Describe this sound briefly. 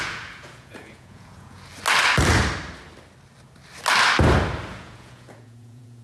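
Baseball bat striking balls in a batting cage.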